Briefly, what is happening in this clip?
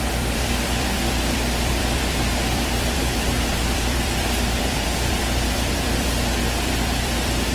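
Steady low mechanical hum that does not change, with no other sound standing out.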